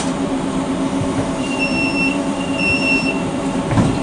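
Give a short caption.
NGT8B low-floor tram standing still, heard from inside: the steady hum of its onboard electrical equipment.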